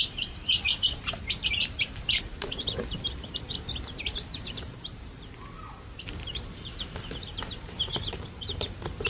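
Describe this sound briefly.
A group of young chicks cheeping almost constantly in quick, high peeps.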